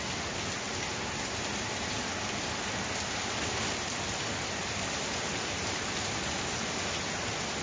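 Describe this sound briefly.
Heavy rain falling steadily, a dense even hiss with a few sharper drop hits scattered through it.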